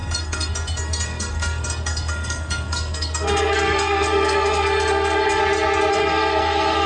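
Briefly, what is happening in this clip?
Diesel locomotive rumbling steadily.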